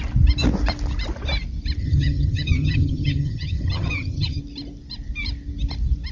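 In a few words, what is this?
wind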